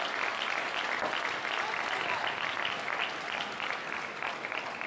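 Arena crowd applauding a won point in a table tennis match, dense clapping that slowly fades toward the end, with one sharp click about a second in.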